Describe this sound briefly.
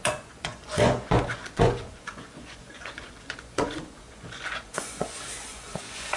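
Sink-cleaning handling sounds: a plastic drain cover and strainer basket clicking and knocking against a stainless-steel sink drain.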